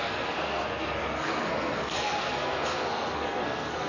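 Table tennis ball clicking off the paddles and the table during a rally: a few sharp clicks, one at the start and two close together about two seconds in, over a steady hiss.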